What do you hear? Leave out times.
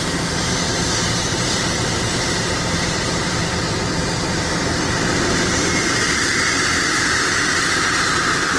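Airbus A320neo jet engines running at low thrust as the airliner taxis in, a steady whining roar.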